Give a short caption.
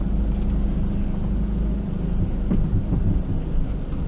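Hymer ML-T 580 camper's engine idling steadily, a low rumble heard from inside the cab.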